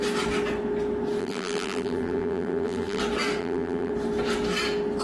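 A kitchen knife sawing through raw pork onto a plastic cutting board, in about four separate strokes with short pauses between them.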